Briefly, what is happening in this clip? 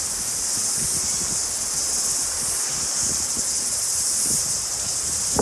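Steady high-pitched insect chorus shrilling from the bush, with a low uneven rumble underneath.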